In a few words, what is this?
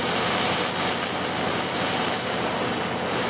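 welder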